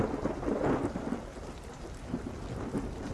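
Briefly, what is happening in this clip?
Rain ambience playing steadily.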